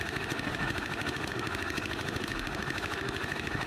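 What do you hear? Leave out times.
Antique vertical single-cylinder hit-and-miss gas engine, a Foos Scientific, running steadily amid a dense din of engines.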